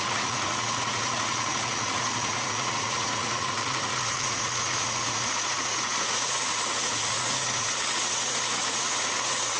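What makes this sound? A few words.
metal lathe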